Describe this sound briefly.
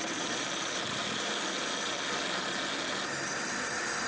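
Car engine cold-started at −30 degrees and run at high revs with no warm-up, its cold, thick oil not yet reaching the camshaft.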